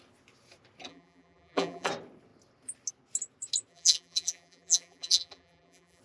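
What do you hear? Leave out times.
Pipe wrench unscrewing the metal insert of a broken knob from a half-track's transfer-case lever.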